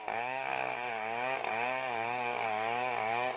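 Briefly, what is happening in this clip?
Stihl 070 chainsaw, a large two-stroke saw, cutting into a huge sengon log under load.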